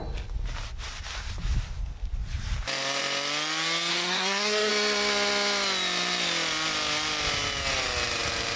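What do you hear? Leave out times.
Stihl MS 460 two-stroke chainsaw running with its 36-inch bar and ripping chain, engine speed climbing, easing back down and holding.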